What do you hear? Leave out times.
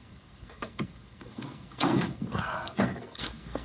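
A plywood drawer box pulled out of a wooden mobile storage cart.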